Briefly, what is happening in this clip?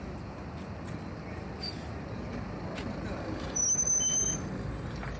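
Inside a city bus: steady low engine rumble.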